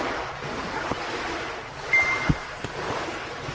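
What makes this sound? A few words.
waves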